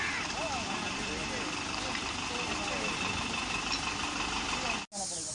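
A truck engine running close by, under the chatter of a roadside crowd. The sound breaks off abruptly about five seconds in, and a few voices follow over quieter surroundings.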